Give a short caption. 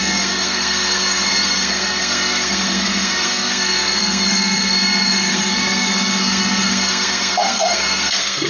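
LIP 515 benchtop surface grinder running and grinding a parallel bar on its magnetic chuck: a steady whine from the spindle and wheel.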